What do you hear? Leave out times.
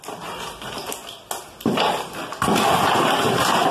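A ladle stirring thick, watered-down wall putty in a basin: irregular wet scraping, with a few sharp knocks of the ladle against the basin. The putty is being mixed with pigment and water into a paint.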